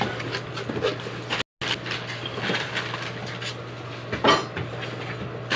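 A cardboard box and its foam packing being opened and handled: rustling and scraping with a few sharp knocks, over a steady low hum.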